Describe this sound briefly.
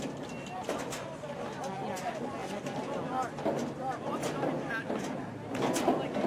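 Voices of players and spectators calling out across an outdoor soccer field.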